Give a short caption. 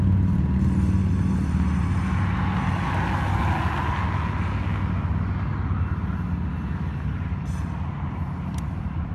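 Coal train hopper cars rolling past with a steady rumble of wheels on rail.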